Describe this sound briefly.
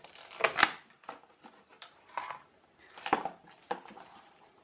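Stiff clear plastic clamshell blister packaging being pried apart and handled: irregular sharp crackles and clicks.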